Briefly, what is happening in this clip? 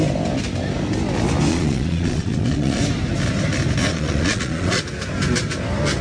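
Motocross dirt bike engine revving, its pitch rising and falling repeatedly with the throttle.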